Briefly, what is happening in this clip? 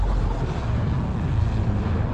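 A vehicle running: a steady low engine rumble under rushing road and wind noise.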